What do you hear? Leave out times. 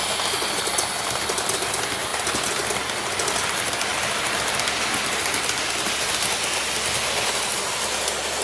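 Model train running along the track, with a steady rolling rattle of its wheels on the rails.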